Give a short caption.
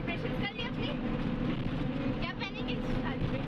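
Bus engine running with a steady low drone, heard inside the passenger cabin, with voices talking over it.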